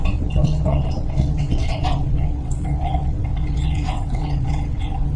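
Beer being poured slowly from an aluminium can into a glass: a faint, uneven trickle and fizz of foam with scattered small ticks, and a light tap about a third of half a second in.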